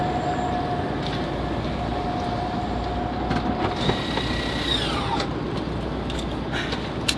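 Steady outdoor traffic noise with a low rumble. About three and a half seconds in, a vehicle passes and its whine drops in pitch as it goes by.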